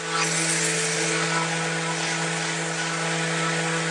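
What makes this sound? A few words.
orbital sander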